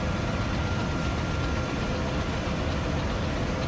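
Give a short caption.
John Deere combine harvester running under load while harvesting black beans, a dense steady mechanical noise of engine and threshing machinery.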